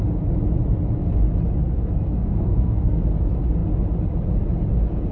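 Steady low rumble of a moving car, road and engine noise heard from inside the cabin.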